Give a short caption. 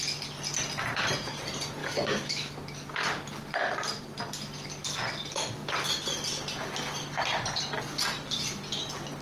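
Lace bobbins clicking against each other as bobbin lace is worked on a lace pillow.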